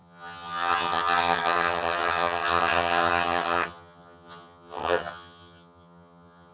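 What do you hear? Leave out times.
Zhytomyr hand ice auger cutting a hole through lake ice.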